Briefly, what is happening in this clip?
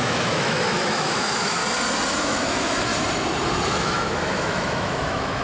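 Bombardier CRJ-900 regional jet on landing approach passing low overhead, its two rear-mounted General Electric CF34 turbofans whining and rumbling.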